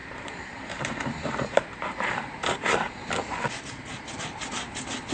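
Orange pumice hand cleaner being worked onto a plastic screwdriver handle: irregular scratching and scraping, starting about half a second in and running on as the gritty cleaner is squeezed out and rubbed over the handle.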